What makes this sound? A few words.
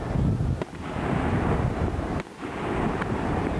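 fireworks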